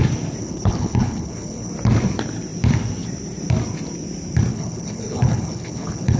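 A basketball bouncing on a hard outdoor court, about a dozen irregular thuds as players dribble, with a steady high-pitched hum underneath.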